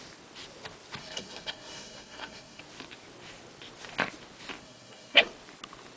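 Chihuahua puppies play-fighting: soft scuffling with a few short, sharp puppy cries, the loudest about five seconds in.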